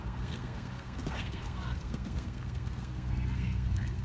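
Hoofbeats of a horse cantering on sand arena footing, heard against indistinct background voices and a steady low rumble.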